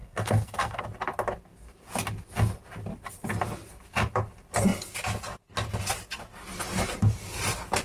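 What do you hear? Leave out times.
Blue plastic flush-mount electrical box being pushed and worked into a tight hole in an old plaster wall, with a screwdriver at its fixing screws.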